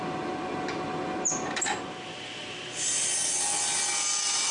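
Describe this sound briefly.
Table saw driven by a 2 hp induction motor ripping cedar.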